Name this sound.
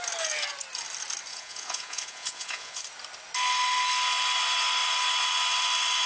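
file, drill press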